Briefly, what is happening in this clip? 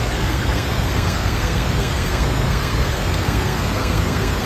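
Steady rain falling on lawns, pavement and shrubs: an even hiss that holds without a break, with a low rumble underneath.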